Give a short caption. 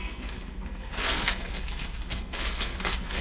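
Plastic ramen noodle packaging crinkling in irregular bursts as it is handled and emptied over a pot.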